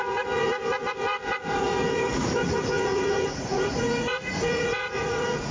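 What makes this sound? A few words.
car horn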